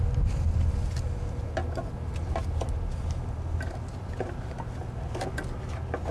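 Light, irregular clicks and taps of wire leads and gloved hands against a sheet-metal buck-boost transformer enclosure, over a low steady hum.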